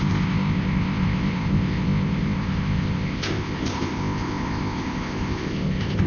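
KAMAZ scrap truck's diesel engine running steadily while it powers the truck's hydraulic grab crane. A second, slightly higher steady tone joins about three and a half seconds in, with a couple of faint clicks over the engine.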